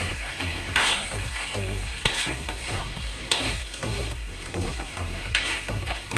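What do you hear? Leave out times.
Metal spatula scraping and stirring around a metal wok, turning chicken livers, gizzards and boiled eggs through a thick, cooked-down adobo sauce, with a light sizzle.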